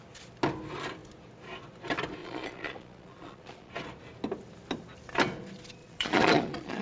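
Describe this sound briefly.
Steel pry bar clinking and scraping against the steering knuckle as the front strut is pried apart from it and worked loose, metal knocking and rubbing on metal.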